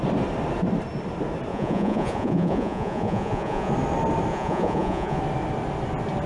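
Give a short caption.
Steady rolling rumble inside a JR Central electric train with a faint whine falling steadily in pitch as it slows for a station stop.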